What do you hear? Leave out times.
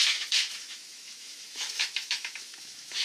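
A thin metal band being bent by hand into a ring around a round wooden template: irregular scraping and rustling of the light metal, with scattered clicks and a few sharper clinks.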